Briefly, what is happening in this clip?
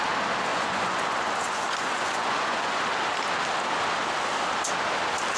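Steady rustling hiss of wind through reeds and riverside trees.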